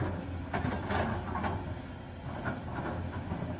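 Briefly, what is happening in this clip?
Heavy diesel engines of JCB crawler excavators and dump trucks running steadily, with repeated clanks and rattles as the steel buckets dig and load earth and rock into a tipper truck's body.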